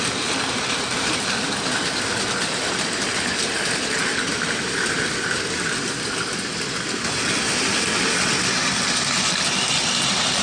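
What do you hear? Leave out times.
Battery-powered Plarail Merlin toy train running on plastic track: a steady whirring motor and wheel rattle, with a few sharp clicks.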